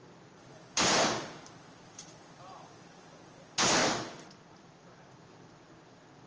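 Two 9mm pistol shots about three seconds apart, each a sharp crack followed by a short echo off the indoor range's concrete walls.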